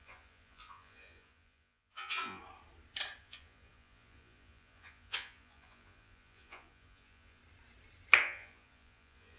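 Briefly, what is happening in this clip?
Scattered metallic clicks and clinks from a cam bearing installer rod and wrench being worked inside an engine block's cam tunnel while a cam bearing is fitted.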